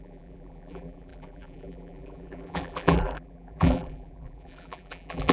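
GE dishwasher door being handled: scattered clicks and knocks, with two loud short thuds about two and a half and three and a half seconds in and a cluster of knocks near the end.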